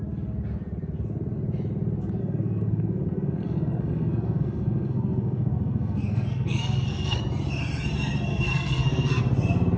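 An engine running steadily with a low, even rumble that grows slowly louder. A hissing sound with a high whine joins it from about six and a half seconds in and fades near the end.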